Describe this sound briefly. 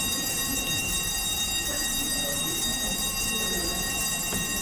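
Electric division bells ringing continuously, a steady high-pitched ring, signalling that a division vote has been called. There are a few faint knocks.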